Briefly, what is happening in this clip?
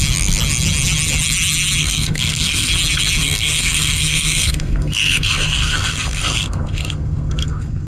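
A fly reel being worked while a hooked redfish pulls against a bent fly rod.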